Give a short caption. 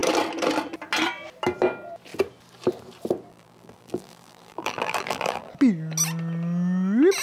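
Wet slaps and irregular knocks and clinks as sticky meat paste is handled and packed into the stainless steel canister of a sausage stuffer.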